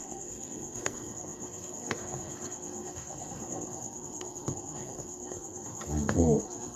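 A continuous high-pitched pulsing trill, as of a cricket, with a few faint small clicks from reel parts being handled, and a brief murmur of a man's voice near the end.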